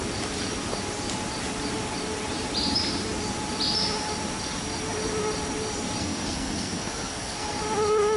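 Woodland insects: a steady high whine with a faint, regularly repeating pulse behind it, and two short rising chirps about two and a half and three and a half seconds in. Near the end a flying insect buzzes close by, wavering in pitch; this is the loudest sound.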